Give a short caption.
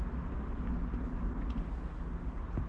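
Steady low rumble of a long container freight train rolling along the track.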